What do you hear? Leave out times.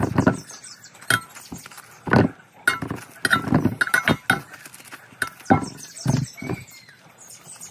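A knife cutting pieces of meat by hand over a large stainless-steel bowl: irregular clinks and knocks as the blade and the cut pieces hit the metal bowl.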